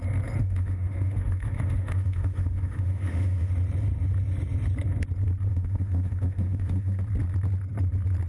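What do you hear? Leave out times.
Steady low rumble of a bicycle ride on wet city streets, picked up by an action camera mounted on the seat post: wind and road vibration heard through the camera's sealed waterproof housing. It stays loud and even throughout.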